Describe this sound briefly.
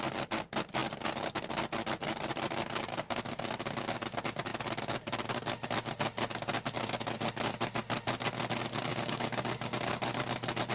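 Supercharged V8 of a rear-engine dragster running in the pits, a harsh, crackling, rapid firing that holds steady.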